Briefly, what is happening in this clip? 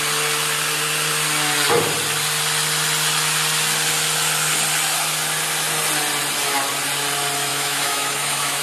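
Handheld electric power tool with a wire brush running steadily while it scours rust off the steel frame of a motorcycle tricycle's sidecar.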